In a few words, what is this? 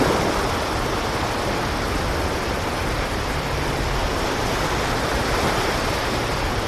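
sea waves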